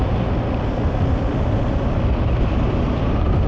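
Steady ride noise of a KTM 390 Adventure motorcycle at low speed: a continuous low rumble from wind on the microphone and the running bike, with city traffic around it.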